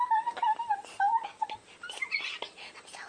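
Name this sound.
voice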